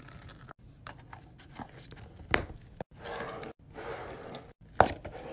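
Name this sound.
candy handling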